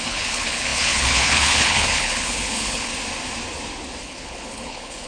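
A vehicle passing by: a rush of tyre noise with a low rumble that swells, is loudest about one and a half seconds in, and fades away.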